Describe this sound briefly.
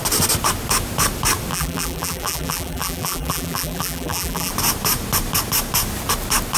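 Prismacolor Turquoise 7B graphite pencil scratching on sketchbook paper.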